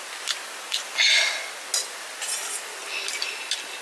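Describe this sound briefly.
A steel spoon clinking and scraping against a steel bowl during eating, a scattered run of light, irregular clinks.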